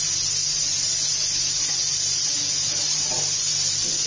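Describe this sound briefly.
Hot frying oil left in an aluminium wok, sizzling with a steady high hiss over a steady low hum.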